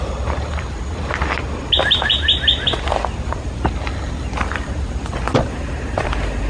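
A songbird sings a quick run of about seven repeated chirping notes about one and a half seconds in, over outdoor ambience. A few short clicks follow, then one loud, sharp snap or knock near the end.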